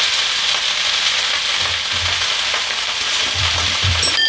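Fried rice sizzling in a wok on high heat, with a utensil stirring through it now and then. A brief ringing clink just before the end.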